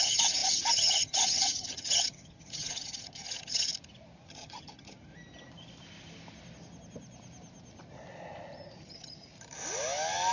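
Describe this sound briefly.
Ultra-micro electric RC airplane motors and propellers.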